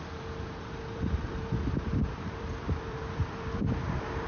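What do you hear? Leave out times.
Road traffic in a slow queue.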